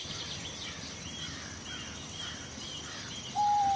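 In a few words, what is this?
nature ambience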